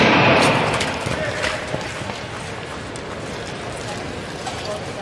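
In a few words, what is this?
starting gun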